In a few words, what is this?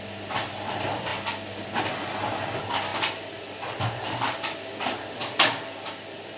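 vacuum cleaner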